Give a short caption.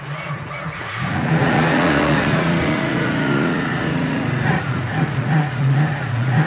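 A carbureted 302 small-block Ford V8 with long-tube headers and Flowmaster mufflers catches and starts suddenly. It runs fast, and its speed wavers up and down as the carburetor's throttle linkage is worked by hand.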